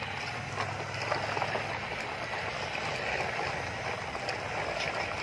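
Steady outdoor background hiss with a faint low hum underneath and a few faint ticks.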